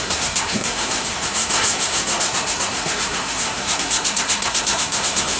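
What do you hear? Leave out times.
Felt-tip marker scratching on paper in rapid short strokes as a drawing is coloured in, faint and continuous with brief pauses.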